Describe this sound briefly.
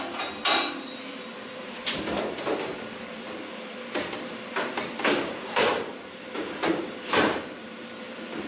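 Steel bumper tubing knocking and clanking against the race car's front frame as it is set onto its mount points: a series of irregular sharp metal knocks with short ringing.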